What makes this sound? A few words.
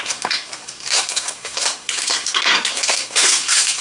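foil wrapper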